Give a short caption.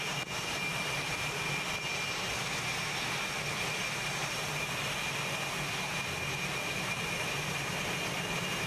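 F/A-18 jet engines running at taxi power.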